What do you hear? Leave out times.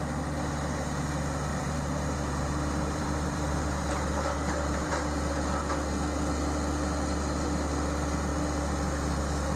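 Scat Trak 1700C skid steer's Perkins four-cylinder diesel engine running at a steady speed.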